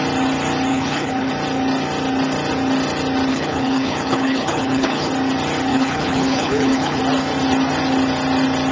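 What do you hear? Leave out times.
Benchtop scroll saw running with a steady hum as its blade cuts through a block of foam.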